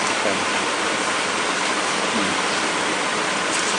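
Steady hiss of background noise with no distinct event.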